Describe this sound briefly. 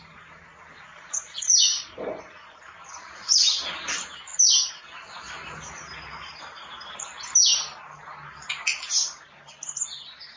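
Great tit calling.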